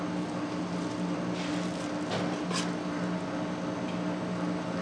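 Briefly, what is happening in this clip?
Steady low machine hum, like a kitchen appliance motor, with a few light clicks of a spoon and utensils on the cutting board.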